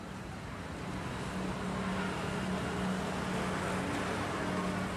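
Street traffic noise with a steady engine hum, swelling slightly about a second in.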